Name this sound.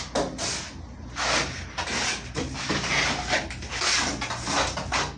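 plastering trowel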